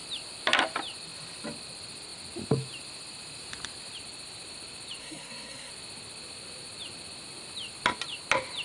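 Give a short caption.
Green bamboo being split with a machete driven by a wooden club: irregular runs of sharp knocks and cracking as the blade bites and the culm splits. Insects chirr steadily in the background.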